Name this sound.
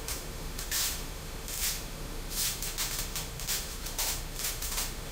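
tape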